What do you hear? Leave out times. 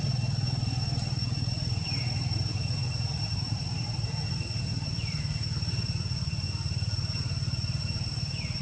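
Outdoor ambience: a steady low rumble under a constant high-pitched ringing.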